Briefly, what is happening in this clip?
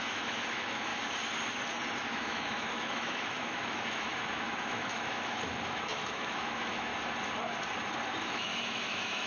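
Steady noise of plastics-factory machinery running around an extrusion blow molding machine.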